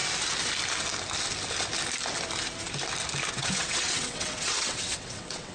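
Thin packaging wrap crinkling and rustling in the hands as a USB cable is unwrapped from it, in irregular bursts that swell about two seconds in and again near five seconds.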